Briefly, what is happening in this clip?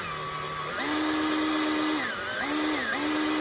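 Handheld power drill turning a left-hand drill bit into a broken soft steel thumb screw, to back the screw out as the bit bites. The motor whines steadily.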